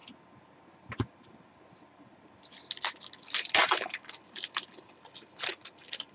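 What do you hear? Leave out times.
A stack of trading cards being handled and flicked through by hand: a couple of soft clicks.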